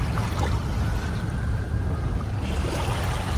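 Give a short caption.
Small waves lapping on a sand shoreline of a calm bay, under a steady low rumble of wind on the microphone.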